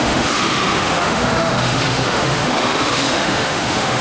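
Room ambience with faint, indistinct voices and two sharp knocks, one about half a second in and a louder one near three seconds.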